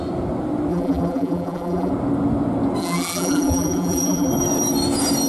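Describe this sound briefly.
JNR 115-series (1000 subseries) electric multiple unit pulling slowly into a station and braking to a stop.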